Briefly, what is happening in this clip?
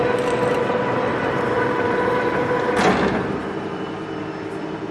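Dean Smith and Grace Type 21 lathe turning a grade 5 titanium bar.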